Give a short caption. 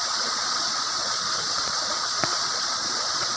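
Shallow, rocky river running fast over stones in a steady rush.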